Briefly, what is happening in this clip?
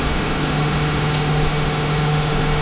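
Steady low electrical hum, like mains hum, with a faint hiss: the background noise of the recording, with no other sound.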